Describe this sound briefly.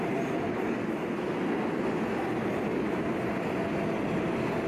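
R188 subway train moving along the platform.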